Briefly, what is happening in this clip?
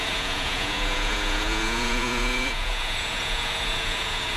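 Two-stroke Yamaha YZ dirt bike engine running under way. Its note climbs in pitch several times as it revs up through the gears, over heavy wind buffeting on a helmet-mounted camera.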